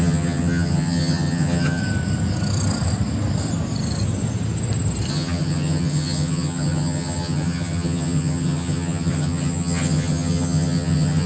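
Insects trilling in a garden: one steady high-pitched trill runs throughout, with a second insect pulsing quickly and evenly beneath it. A constant low rumble sits under them, and a faint falling whistle comes about one and a half seconds in.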